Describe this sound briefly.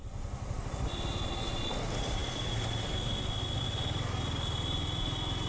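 Motorcycle riding through city traffic, heard from a helmet-mounted microphone: wind rush and the Yamaha R15 V3's single-cylinder engine running at road speed, with other traffic around.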